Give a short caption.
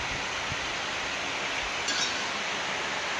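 Steady hissing background noise in a car workshop.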